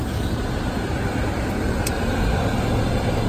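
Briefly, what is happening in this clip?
Car engine and road noise heard from inside the cabin while driving.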